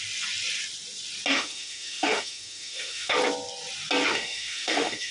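Kuey teow frying in a hot thin metal wok, a steady sizzle, while a metal spatula and spoon toss the noodles. The utensils scrape and clank against the wok every second or so, some strokes leaving the wok ringing briefly.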